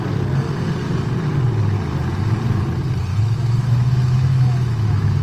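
Demolition-derby trucks' engines running loud, their pitch rising and falling as the drivers rev and ease off, over a steady noisy rumble.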